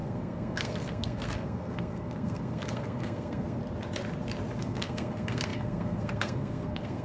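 Fishing-bait packaging crinkling and rustling as hands rummage through a cardboard shipping box: a run of short, irregular crackles starting about a second in, over a steady low hum.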